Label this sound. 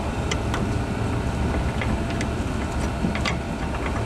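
hardware clicks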